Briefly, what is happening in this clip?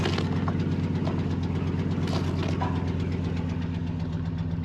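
Pickup truck engine idling loudly and steadily.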